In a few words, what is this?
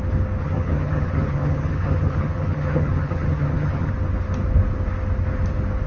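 room noise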